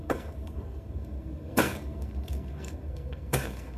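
Three short handling noises from hands working in a plastic bag, the loudest about two seconds in, over a steady low hum.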